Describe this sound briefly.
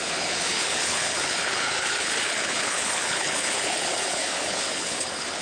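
Traffic climbing a steep hill: diesel truck engines running steadily under load, with tyre noise as a loaded light truck and a van pass.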